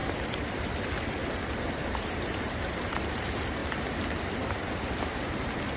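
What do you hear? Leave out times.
Steady rain falling, with many fine individual drop ticks.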